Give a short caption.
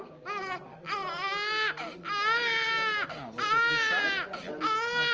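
A 17-day-old baby crying hard as its clubfeet are handled and taped.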